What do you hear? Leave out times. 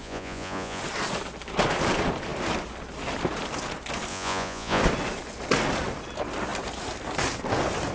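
Large silver plastic tarp being shaken out and spread over the ground, crinkling and flapping in irregular swishes, with a few sharper snaps.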